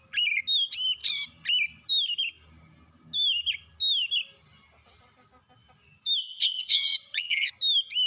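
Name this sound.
magpie-robin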